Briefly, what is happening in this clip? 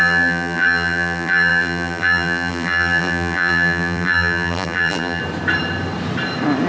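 GO Transit bi-level passenger cars rolling past with a low rumble of wheels on rail.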